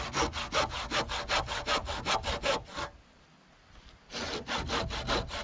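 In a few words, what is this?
circular saw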